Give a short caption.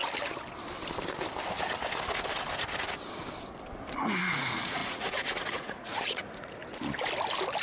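Steady rush of water from a waterfall.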